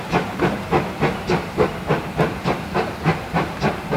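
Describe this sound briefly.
Exhaust beats of the GWR Modified Hall 4-6-0 steam locomotive No. 6989 'Wightwick Hall', a steady rhythm of chuffs with a hiss of steam, fading as the train pulls away.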